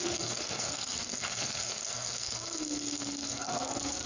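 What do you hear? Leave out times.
Lumpia shanghai (spring rolls) deep-frying in hot oil in a pot, a steady crackling sizzle with a few sharp pops. The rolls have just gone into the oil.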